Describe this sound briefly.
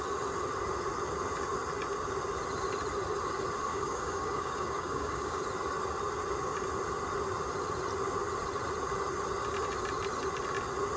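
Steady, unchanging background hum.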